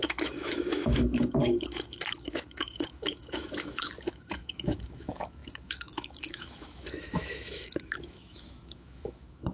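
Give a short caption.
Close-miked chewing of a mouthful of baked oysters and ramen noodles, wet and smacking, with many small clicks.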